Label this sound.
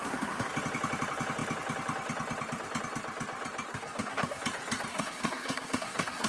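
lawn tractor engine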